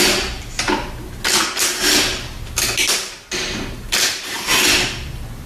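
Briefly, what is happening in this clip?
Tools working metal on a THM400 transmission case as the reverse piston cover is taken off: a series of short, irregular rasping clicks.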